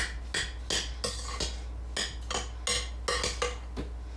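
A spoon stirring snow mixed with milk and sugar in a glass mixing bowl, knocking and scraping against the bowl's side with sharp clicks at about two a second, unevenly spaced.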